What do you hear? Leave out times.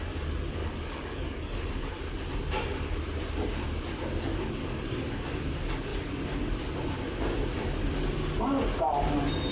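Otis scenic traction lift riding up.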